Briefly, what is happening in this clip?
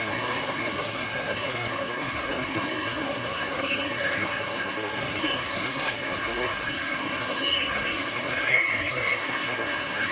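Siemens Charger diesel-electric locomotive under way, its Cummins QSK95 diesel engine and traction motors running steadily with several held tones over rail noise.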